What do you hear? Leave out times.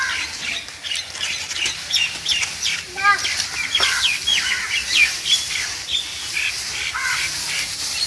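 Birds chirping, many short rising and falling calls throughout, over the soft rustle of dry straw and chopped green fodder being mixed by hand in a concrete trough.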